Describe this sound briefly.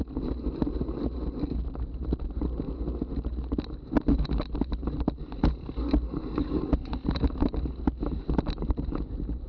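Mountain bike rolling down a rough forest singletrack: a steady low rumble with frequent sharp knocks and rattles as the wheels hit roots and rocks.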